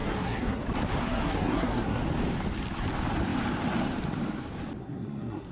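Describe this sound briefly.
Wind rushing over the microphone of a camera moving fast down a ski slope, mixed with the scraping hiss of sliding over packed snow.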